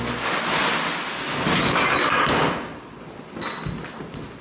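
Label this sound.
plastic tarp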